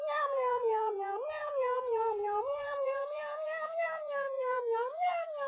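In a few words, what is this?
animal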